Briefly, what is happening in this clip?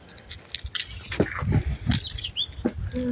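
A few faint, scattered taps and clicks of footsteps on a concrete porch.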